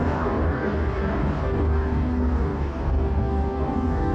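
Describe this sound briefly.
Road traffic: cars driving past on a street, a steady noise with a strong low rumble.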